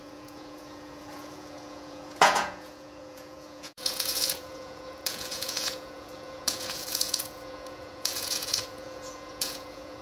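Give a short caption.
Irregular metallic clinks and knocks, about a dozen spread out, of metal being handled and tapped while working on steel grills, over a steady hum.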